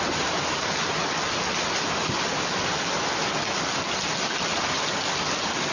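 Steady rain falling on garden foliage: an even hiss with the odd louder drop.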